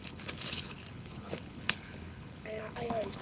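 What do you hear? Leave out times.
Wood campfire of split logs crackling, with sharp pops scattered throughout.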